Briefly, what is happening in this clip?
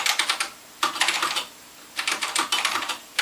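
Kaypro II computer keyboard being typed on: quick runs of key clicks broken by short pauses.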